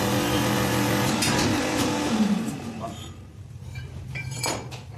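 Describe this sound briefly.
The motor and pump of a hydraulic press run with a steady hum, and steel die rings knock and clink as they are stacked by hand.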